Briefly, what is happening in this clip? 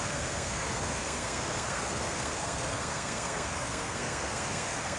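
Steady rushing noise with no pitch, even across the range.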